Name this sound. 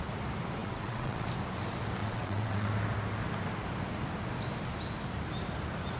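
traffic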